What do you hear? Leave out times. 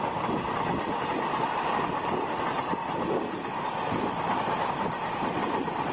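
Freight train of tank wagons passing close by.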